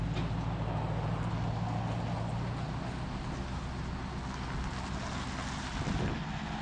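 Royal Enfield Himalayan's single-cylinder engine running at a steady, unchanging pitch, growing a little weaker about two and a half seconds in.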